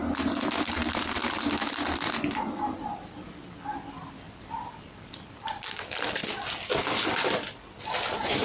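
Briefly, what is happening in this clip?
Clear plastic product packaging crinkling as it is handled.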